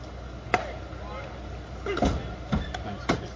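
A baseball smacking into the catcher's mitt with a sharp pop about half a second in, then a short shout and two more sharp knocks.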